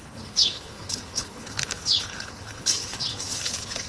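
Hydrochloric acid poured onto sodium bisulfate in a plastic tray, splashing and fizzing faintly, with a few sharp clicks. Short, high, falling chirps sound about once a second over it.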